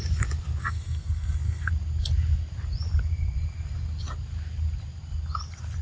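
Young macaques chewing and biting into a ripe mango, with scattered small clicks of eating. A few brief high chirps sit over a low steady rumble.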